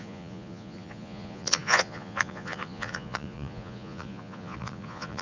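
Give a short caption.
Handling noise: scattered small clicks, knocks and scrapes.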